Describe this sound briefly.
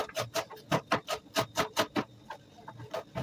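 Kitchen knife chopping fresh coriander on a plastic cutting board.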